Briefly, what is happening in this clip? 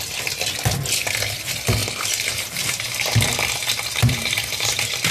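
Tap water running onto cooked spaghetti in a metal tray in a stainless steel sink while the noodles are rinsed by hand. There are scattered knocks throughout.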